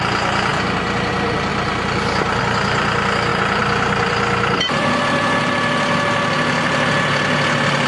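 John Deere utility tractor's diesel engine running steadily while the tractor drives and works its front loader, with an abrupt change in tone about five seconds in.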